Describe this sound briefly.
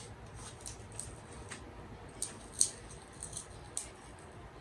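Edge gel being worked into the hairline with the fingers: about a dozen soft, sticky clicks and crackles at irregular spacing.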